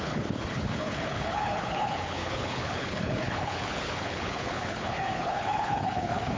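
Steady rush of heavy rain and floodwater, with cars driving through the flooded road and pushing the water aside. A faint wavering tone rises and falls through the middle.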